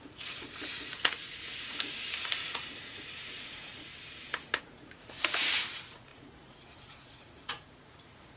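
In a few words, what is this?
water tap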